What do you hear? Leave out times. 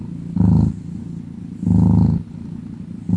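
Ginger tabby cat purring steadily while being stroked.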